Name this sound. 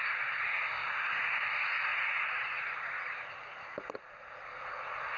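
turboprop aircraft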